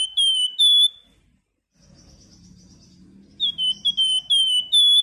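Flamboyan songbird singing two loud phrases of clear whistled notes, each a quick run of five or six notes ending on a higher, longer note; the second phrase comes about three and a half seconds in.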